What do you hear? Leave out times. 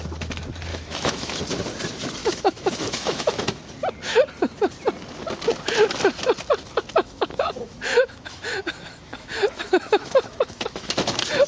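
Northern Inuit dogs playing.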